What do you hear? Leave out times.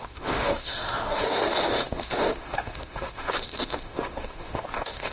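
A person slurping and chewing spicy Korean instant noodles close to a clip-on microphone.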